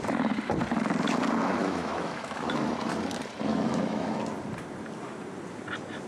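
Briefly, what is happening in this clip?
Someone getting out of a car and walking outdoors, with wind buffeting the microphone over street noise.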